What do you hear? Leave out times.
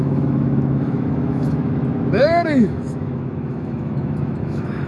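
An engine running steadily.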